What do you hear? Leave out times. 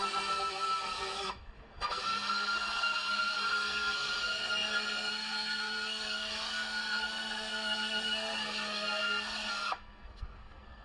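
Rotary power tool running with a steady high whine.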